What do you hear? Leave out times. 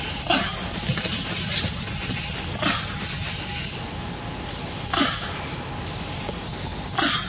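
Forest insects trilling.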